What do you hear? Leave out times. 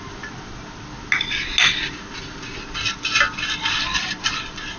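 Silicone pastry brush stroked back and forth over a metal baking tray to grease it: a run of faint brushing and light scraping strokes.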